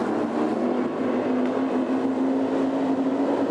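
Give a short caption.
A pack of BriSCA F1 stock cars' V8 engines racing around a shale oval. Several engines overlap in a continuous loud drone that rises and falls in pitch as the cars accelerate out of the bends and pass.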